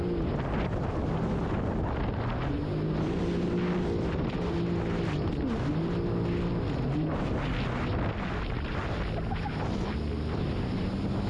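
Jet ski engine running under way, its pitch rising and falling again and again with the throttle, with wind buffeting the microphone.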